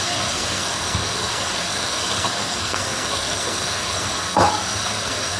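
Papri dough rounds deep-frying in hot oil as they puff up: a steady gentle sizzle with a few faint ticks. One sharp knock about four and a half seconds in.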